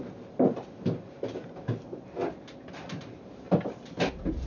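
Footsteps on the floor of a bus aisle: a few sharp steps about half a second apart, then fainter knocks, with a low rumble coming in near the end.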